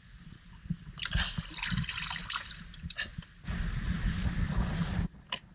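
Seawater splashing and trickling around bare feet dangling in the ocean, in small irregular splashes, then a steadier rush of water noise for a second or two.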